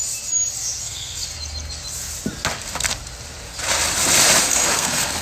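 A couple of sharp knocks, then about a second of splashing as a man slips on the floor of a drained swimming pool and falls into the shallow water left in it.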